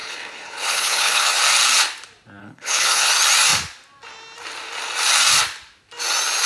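Makita TD131D 14.4 V cordless impact driver running with no load in four trigger pulls, the first and third building up in speed before each run stops abruptly on the electric brake. The seller says this unit's bearing is slightly noisy.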